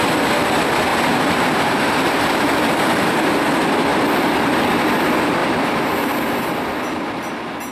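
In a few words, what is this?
train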